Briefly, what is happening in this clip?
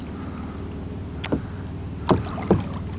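Knocks and bumps on a kayak hull over a steady low wash of water and wind.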